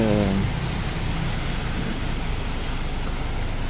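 Steady hiss of falling rain, even and unbroken, after a brief bit of a man's voice at the start.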